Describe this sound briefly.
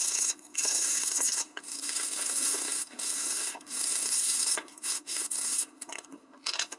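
Hand sanding.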